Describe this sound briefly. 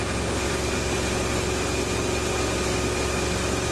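Towing motorboat's engine running steadily at speed, a constant drone under a steady rush of wind and churning wake water.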